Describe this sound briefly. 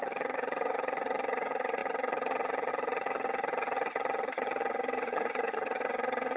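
Arksen 1500W electric demolition hammer breaking up a concrete slab, its bit hammering into the concrete.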